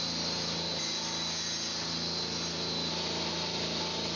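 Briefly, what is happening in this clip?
Circular saw running steadily while cutting an OSB panel to width, with an old, dull blade.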